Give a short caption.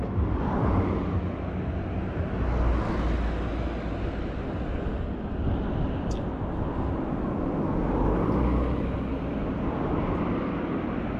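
Wind rushing over the microphone and tyre noise from an electric mountain bike rolling along an asphalt road, with passing car traffic.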